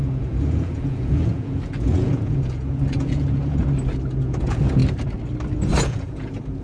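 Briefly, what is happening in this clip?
Old Jeep's engine running as it drives slowly over a rough wooded trail, heard from inside the cab. The engine note rises and falls with the throttle, with sharp knocks and clicks from the vehicle jolting over bumps.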